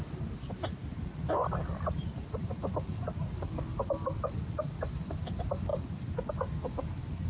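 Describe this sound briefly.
Wild junglefowl (jungle chickens) clucking faintly in runs of short, quick clucks.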